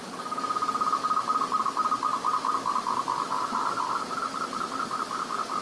南投縣竹山鎮杉林溪主題會館前, Sun Link Sea, Taiwan - sound of tree frog
croak of an endemic tree frog of Taiwan, Rhacophorus moltrechti, emitted from road side ditch, at the elevation of 1,500 M.
Nantou County, Taiwan, 20 August